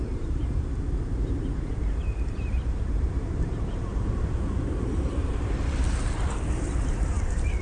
John Street, Brighton - Waiting for my lift
Sunday morning - waiting for my lift to Manchester